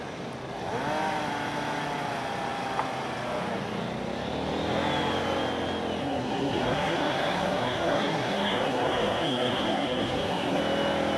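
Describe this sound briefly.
Motors running steadily, several held tones with a higher whine that wavers slowly up and down in pitch.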